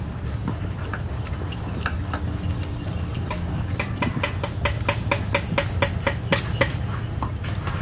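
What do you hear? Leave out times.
Wooden pestle pounding salad ingredients in a wooden mortar.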